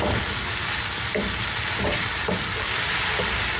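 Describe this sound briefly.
Chopped onions and minced garlic sizzling in cooking oil in a frying pan, getting slightly louder.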